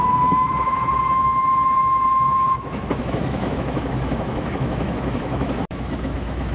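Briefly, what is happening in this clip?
Narrow-gauge steam locomotive Welsh Pony running along the line, heard from its footplate as a steady rumble and rattle.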